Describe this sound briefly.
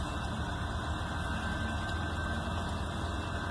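A steady low engine-like rumble heard from inside a vehicle's cab.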